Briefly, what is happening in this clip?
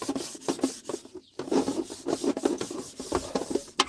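A metal cooking pot scrubbed by hand, a quick run of rough rubbing strokes with a few louder knocks of the pot.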